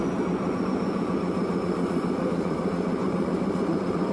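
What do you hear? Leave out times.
A motor vehicle engine idling steadily.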